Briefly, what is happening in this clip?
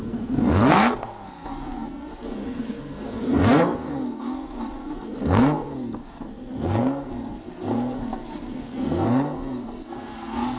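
Aston Martin V12 Vantage's V12 engine idling steadily, heard close at the tailpipe.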